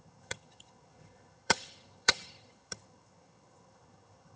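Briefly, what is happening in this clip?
Thin split kindling sticks clacking against one another as they are picked up and laid one by one on a small fire: about two dozen sharp wooden clicks at irregular intervals.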